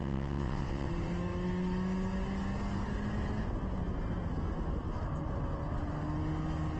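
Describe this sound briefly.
A 1-litre racing stock car's engine at racing speed, heard from inside the stripped cabin.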